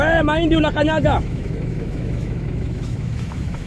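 A man's voice for about the first second and a half, then a steady low rumble with no words.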